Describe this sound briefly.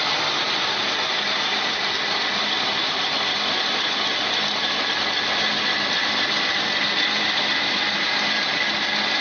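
Wire scrubber-making machine running steadily, feeding thin wire from a spool and winding it in its rotating head: an even, dense mechanical whirr with a faint high whine and a low hum.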